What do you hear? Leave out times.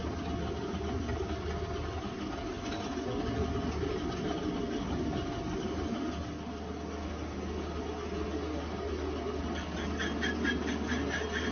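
Metal-turning engine lathe running with a steady low hum and a faint steady whine.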